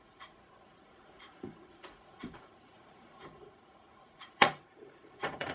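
Scattered light knocks and clicks of a plastic bottle and small tools being handled on a worktop, with one sharp click about three-quarters of the way through and a brief scraping rustle near the end.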